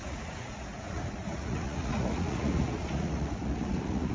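Rough sea waves rushing and churning along a ship's side, with wind blowing on the microphone and a low rumble underneath.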